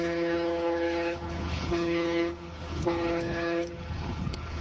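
Ship's horn of the Coast Guard icebreaking tug Neah Bay sounding three blasts: a long one that ends about one and a half seconds in, then two shorter ones. A steady low hum runs underneath.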